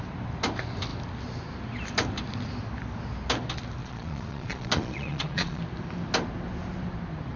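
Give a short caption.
A vehicle engine running steadily, its low hum shifting slightly in pitch.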